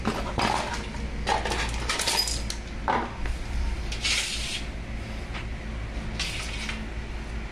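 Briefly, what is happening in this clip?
Scattered light metallic clinks and short scrapes of an aluminum sliding-door track and its roller and stopper fittings being handled and fitted.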